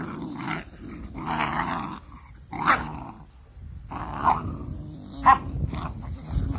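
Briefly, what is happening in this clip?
Two puppies play-fighting.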